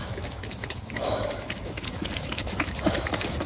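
Ewe licking and nuzzling her newborn lamb in bedding shavings: faint, with many small clicks and rustles.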